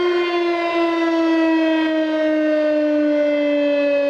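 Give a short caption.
Federal Signal Thunderbeam outdoor warning siren sounding a loud, steady tone.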